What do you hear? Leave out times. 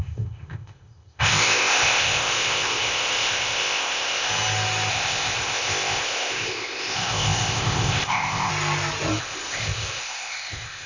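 Electric jigsaw cutting calcium silicate fire board: a few knocks as the board and saw are set.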